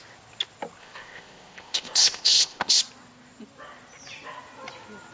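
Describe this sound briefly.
A bird chirping in quick bursts of sharp, high notes, five or so bursts over the stretch, over a faint steady high hiss.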